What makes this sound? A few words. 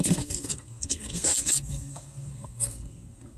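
battery disconnect switch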